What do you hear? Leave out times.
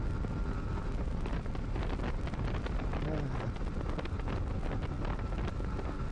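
Wind buffeting the action camera's microphone during a ride, over the Kawasaki Ninja RR 150's two-stroke single-cylinder engine running at road speed, its pitch drifting slightly up and down.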